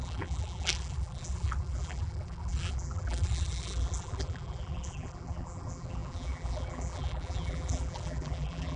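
Songbirds chirping in short, falling calls over a steady low rumble, with a few sharp clicks in between, the loudest one at the very end.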